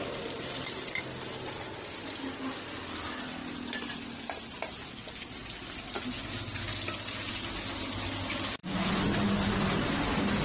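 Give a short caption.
Fish frying in hot oil in an aluminium wok, sizzling steadily while a metal spatula turns it, with a few sharp clinks of metal on the pan.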